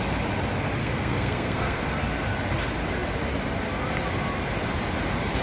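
Steady city traffic noise: a low rumble with a constant hiss over it and a faint click about two and a half seconds in.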